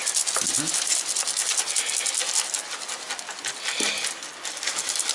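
Quick scratchy rattling and rubbing from hands working food with kitchen utensils, in two spells with a short lull between.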